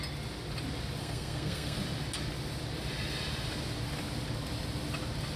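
Steel jounce bumper plate and its bolts clinking against a steel suspension bracket as they are handled and set in place: a sharp metal clink near the start and another about two seconds later, with a few fainter taps. A steady low shop hum sits underneath.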